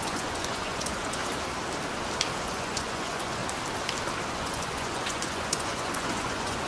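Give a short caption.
Steady rain falling: an even hiss with many scattered sharp ticks of single drops.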